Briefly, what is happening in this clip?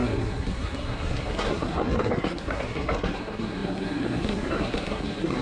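Mountain bike descending a dirt trail: tyres rolling and crunching over the dirt with wind rushing on the microphone, broken by frequent clicks and rattles from the bike jolting over bumps.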